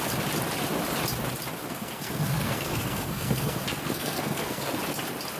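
Hail and heavy rain pelting a porch and its gazebo canopy: a dense hiss thick with small sharp clicks of hailstones striking. A low rumble of thunder swells in the middle.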